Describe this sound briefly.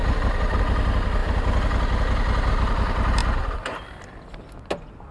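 Honda Africa Twin parallel-twin motorcycle being ridden, its engine running under a steady rush of wind on the microphone.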